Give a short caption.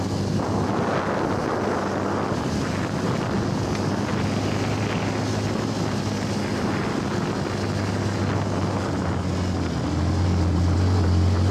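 Yamaha WR125R's single-cylinder four-stroke engine running steadily as the motorcycle rides over a gravel track, with its note swelling a little with the throttle now and then. Tyre and wind noise run underneath.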